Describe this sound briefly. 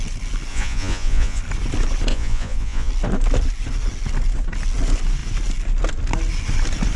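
Mountain bike riding fast down a rough dirt trail: tyres rumbling over dirt, roots and rocks, with a steady rattle and frequent clicks and knocks from the bike, over a continuous low rumble.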